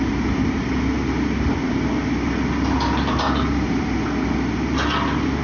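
A machine running with a steady low hum, with two short, sharper noises about two and a half and four and a half seconds in.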